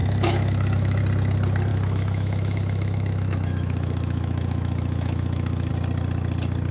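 1950 Farmall Cub's four-cylinder flathead engine idling steadily, with a sharp click about half a second in. About three and a half seconds in, the engine note shifts slightly.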